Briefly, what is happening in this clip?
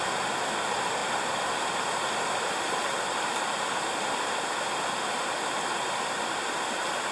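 Shallow stream water running and trickling through rocks, a steady rush.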